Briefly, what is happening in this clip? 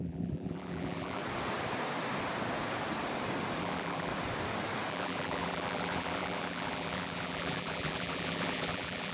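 Honda Africa Twin XRV750's V-twin engine running as the bike is ridden, with wind on the microphone; the engine's pitch shifts up and down.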